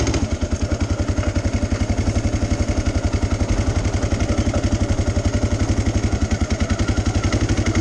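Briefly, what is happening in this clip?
Motorcycle engine running steadily at low, even revs while the bike rolls slowly along, with a fast, regular pulsing from the exhaust.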